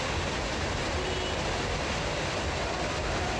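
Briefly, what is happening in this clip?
Heavy monsoon rain falling, a steady hiss.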